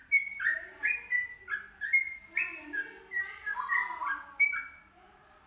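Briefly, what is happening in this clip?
Zebra dove (perkutut) singing.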